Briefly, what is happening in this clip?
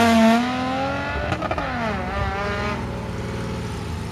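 Competition cars pulling away from a hillclimb start line. First an engine revs and accelerates away.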